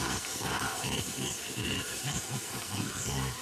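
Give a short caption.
Young mountain gorillas wrestling in play, giving a rapid run of short, low vocal sounds.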